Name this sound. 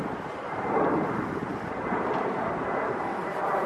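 airplane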